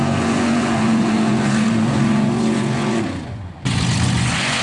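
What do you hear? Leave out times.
Engine of a modified 4x4 mud bog truck held at high, steady revs as it drives wide open through the mud pit.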